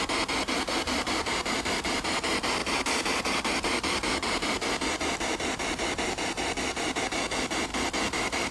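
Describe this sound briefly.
Spirit box (ghost box radio scanner) sweeping through stations.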